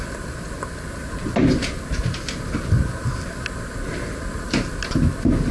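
A cat jumping onto wooden dressers: a heavy thump about one and a half seconds in as it lands, a lighter knock near five seconds and another sharp thump about five and a half seconds in, with faint knocks of paws on the wood in between.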